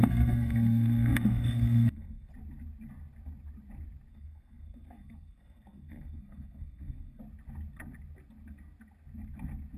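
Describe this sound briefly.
Powerboat engine running at steady high speed, a loud, even drone with wind and spray noise, and occasional sharp thumps as the 18 ft catamaran's hull hits the chop.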